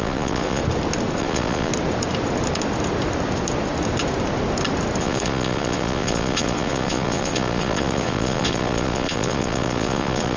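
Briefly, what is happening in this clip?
Underwater ambience picked up by a camera in its housing: a faint steady hiss with scattered sharp clicks and ticks at irregular times, the crackle heard under water along a rocky sea bottom.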